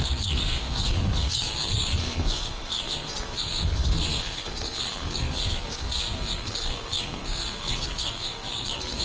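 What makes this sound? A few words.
bird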